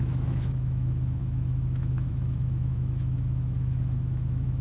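Steady low mechanical hum, like a kitchen fan or motor, under a few faint scrapes of a spatula stirring thick egg-yolk cream in a metal pan.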